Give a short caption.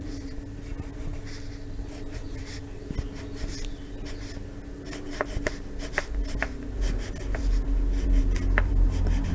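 Prismacolor Premier white coloured pencil scratching on paper in short, irregular back-and-forth strokes as highlight lines are drawn, over a faint steady hum.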